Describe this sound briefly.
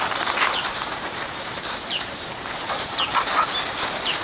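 Collies and a papillon tussling over a ring toy on gravel.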